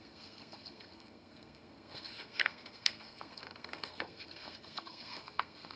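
Hardcover picture book's cover and pages being turned and pressed flat by hand: a run of paper rustles and crisp flicks starting about two seconds in, with several sharp snaps.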